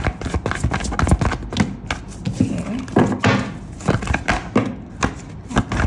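Tarot cards shuffled by hand: cards clicking and slapping against each other in quick, irregular taps, with a brief rustle of cards sliding together about halfway through.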